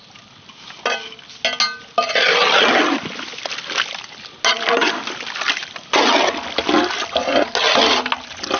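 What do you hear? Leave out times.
Thick mutton masala being stirred in a large metal cooking pot with a long-handled paddle: wet, churning strokes in irregular bursts.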